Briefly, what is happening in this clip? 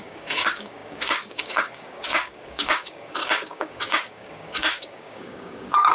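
Chef's knife dicing apple on a wooden cutting board.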